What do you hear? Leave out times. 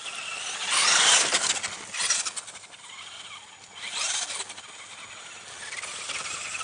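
RC car driving on a wet, slushy driveway.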